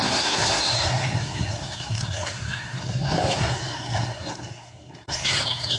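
Water splashing as a person plunges into a large open well, dying away within about a second. Then faint bird chirps sound over the quiet water, and the sound cuts out briefly about four and a half seconds in.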